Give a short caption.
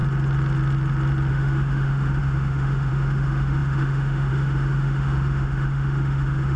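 Helicopter in steady flight: its engine and rotor make a constant loud drone that does not change, heard close up from a camera mounted on the aircraft's fuselage.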